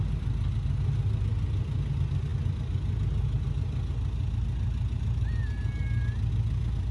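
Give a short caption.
Heavy diesel construction machinery running with a steady low rumble.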